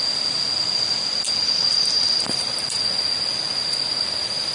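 Steady, high-pitched insect chirring that runs on unbroken, with a few sharp clicks, the loudest a single tap about halfway through.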